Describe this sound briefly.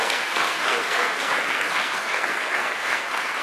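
Audience applauding steadily after a string ensemble performance ends.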